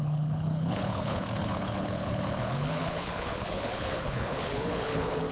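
Drag racing cars launching about half a second in: a steady held engine note gives way to a loud full-throttle run down the strip, the pitch dropping and climbing again at the gear changes.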